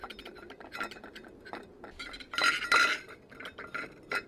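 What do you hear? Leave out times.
Cats eating from a stainless steel bowl.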